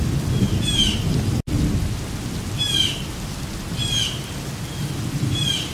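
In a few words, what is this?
rain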